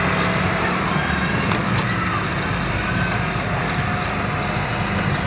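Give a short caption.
Steady low hum under constant outdoor background noise, with no distinct event.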